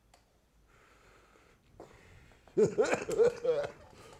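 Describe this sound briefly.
A man coughing hard after inhaling cannabis smoke.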